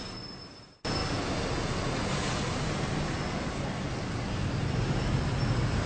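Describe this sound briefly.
Road traffic and a running bus engine heard from the open top deck of a double-decker sightseeing bus, a steady rumble with a noisy hiss.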